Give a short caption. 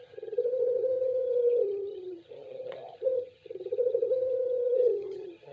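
Puter pelung, a domestic collared dove kept for its long coo, cooing over and over, about three full phrases. Each phrase is a short rising note.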